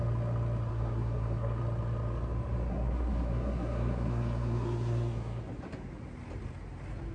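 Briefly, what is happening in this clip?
Diesel engines of an Eicher 485 and a Mahindra 275 DI XP Plus tractor running as the tractors drive past one after another, towing trolleys.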